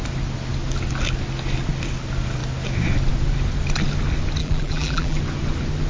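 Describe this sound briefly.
A floating kneeboard in water with its camera pressed against a wet neoprene vest, giving scattered knocks and rubbing sounds and water sloshing.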